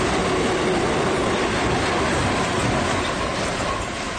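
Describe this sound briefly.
Container wagons of a long freight train rolling past close by.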